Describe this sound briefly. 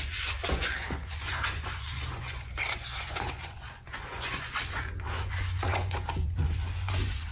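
Pages of a K-pop album's photobook being handled and turned: soft paper rustles and light taps of the book against a table, scattered throughout.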